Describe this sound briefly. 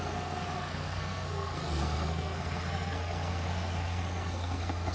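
Diesel engine of heavy earthmoving machinery running steadily, a deep low drone that dips briefly a couple of times.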